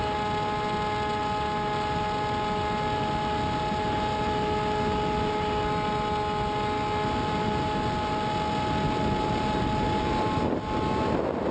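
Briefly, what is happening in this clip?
Electric pusher motor of a Multiplex EasyStar model plane whining as heard from the onboard camera.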